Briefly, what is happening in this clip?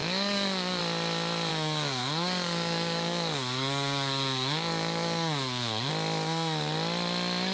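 Two-stroke gas chainsaw cutting a log.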